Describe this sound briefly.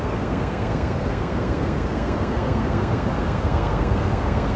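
River water rushing steadily over rocks, an even, unbroken rush.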